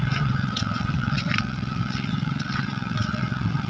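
Footsteps on a dirt path littered with dry bamboo leaves, giving scattered light crackles and scrapes, over a steady low hum and a thin, steady higher tone.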